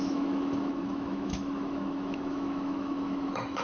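Jaggery syrup boiling and bubbling in a nonstick pan as washed poha is tipped in from a steel spoon, with a steady low hum underneath. The spoon clinks against the pan once about one and a half seconds in and a few times near the end.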